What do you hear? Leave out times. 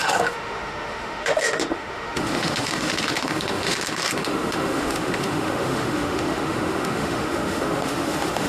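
Handling sounds of making instant hot chocolate: clinks, taps and paper rustling as a cocoa-powder stick is opened and tipped into an enamel mug.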